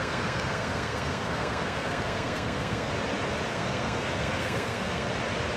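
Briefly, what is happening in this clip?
Steady rushing of a tall mountain waterfall.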